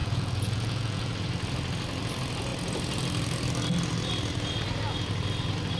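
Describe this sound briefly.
Street traffic: a steady low engine drone.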